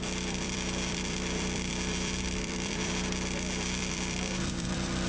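Predator portable gasoline generator running steadily under a welding load, with a MIG welding arc sizzling over it.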